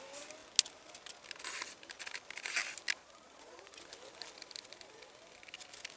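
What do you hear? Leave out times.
Hand work on a caravan's wooden cabinet front: scattered clicks, knocks and scraping, with a cordless drill driving screws in short runs.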